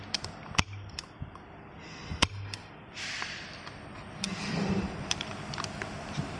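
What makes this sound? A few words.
metal tool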